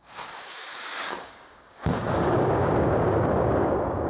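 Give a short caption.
Salute rocket with a flash-powder bang charge.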